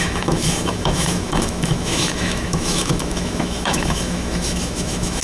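Wax crayon rubbed on its side across copier paper over a leaf to make a leaf rubbing: faint, uneven scratching with a few soft ticks.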